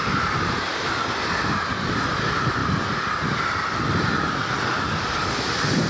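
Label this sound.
freight train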